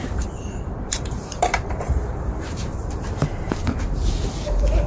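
Scissors snipping cord and small handling clicks while a mesh fish trap is tied up by hand: a handful of short, sharp clicks spread through, over a low background rumble.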